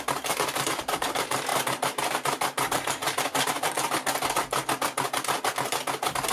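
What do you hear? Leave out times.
Plastic toy racing game clacking rapidly and without a break as its two push buttons are hammered by hand, sending the pup figures and small gumballs along its tracks.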